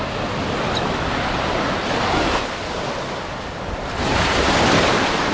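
Small ocean waves breaking and washing up the sand, with wind rumbling on the microphone. A wave washes in louder about three and a half seconds in.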